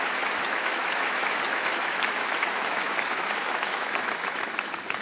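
Audience applauding after a live concert performance: dense, steady clapping that thins out and fades over the last second or so.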